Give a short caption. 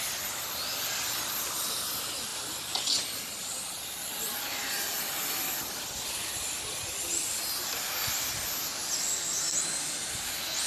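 Several electric 1:10 RC racing cars with 17.5-turn brushless motors running laps on an asphalt track: high motor whines rising and falling as the cars pass, over a steady hiss.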